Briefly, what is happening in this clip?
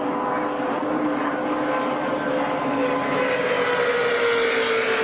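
Racing powerboat engines running hard at high revs as the boats pass along the course, a loud steady engine note whose pitch drifts slowly up and down.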